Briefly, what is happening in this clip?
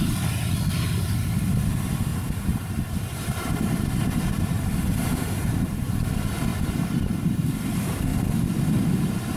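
Wind buffeting the microphone in an uneven low rumble with gusty peaks, over a steady distant engine drone from harbour vessels.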